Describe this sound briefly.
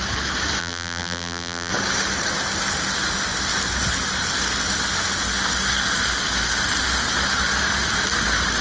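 Fountain jets splashing into a pool: a steady rush of falling water.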